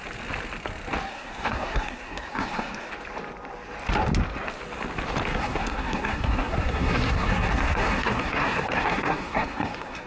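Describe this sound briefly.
Mountain bike ridden down a rough dirt singletrack: tyres on dirt and stones and the bike rattling over roots and bumps, a constant clatter of small knocks over a low rumble.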